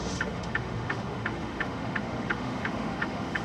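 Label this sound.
truck engine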